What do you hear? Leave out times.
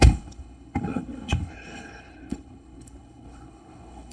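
A few sharp knocks on a plastic cutting board.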